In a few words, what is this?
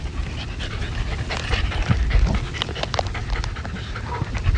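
dog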